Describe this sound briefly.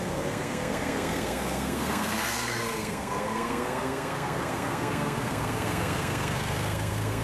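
City traffic: motorcycles, scooters, cars and buses passing, their engine notes rising and falling as they accelerate by. A vehicle's engine note rises steeply late on.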